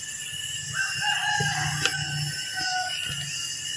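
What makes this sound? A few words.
rooster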